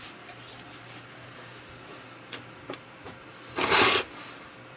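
Small three-jaw lathe chuck handled on a wooden workbench: a couple of light clicks, then about half a second of loud scraping near the end as the steel chuck is turned on the bench top.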